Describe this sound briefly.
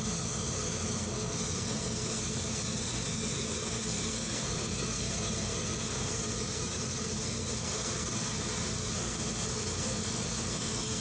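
Gravity-feed airbrush spraying lacquer surfacer onto small model-kit parts: a steady hiss of air and paint, over a steady low motor hum.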